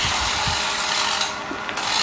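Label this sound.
mattress packing machine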